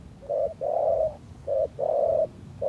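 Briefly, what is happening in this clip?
Spotted dove giving its 'gù' coo.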